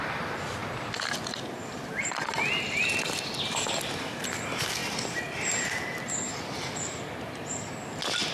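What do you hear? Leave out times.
Hand-forged trekking hatchet chopping into and splitting small pieces of wood on a stump: about a dozen sharp chops and cracks at irregular intervals.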